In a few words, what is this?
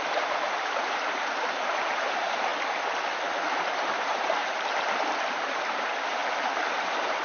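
weir water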